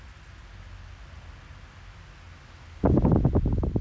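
Oscillating SMC table fan running, heard as a low steady rumble of its air. About three seconds in, as the head swings round to face the microphone, its breeze hits the microphone and sets off loud, rapid wind buffeting.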